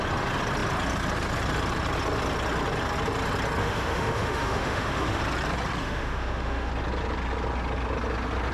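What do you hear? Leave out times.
Detroit diesel engine of a mid-1990s International truck idling steadily, a low, even hum.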